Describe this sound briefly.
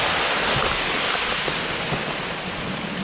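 Small waves washing in over a flat sandy shore, with wind rumbling on the microphone.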